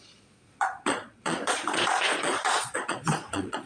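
Table tennis ball clicking off paddles and bouncing on the table in a quick rally. The hits start about a second in and come several times a second.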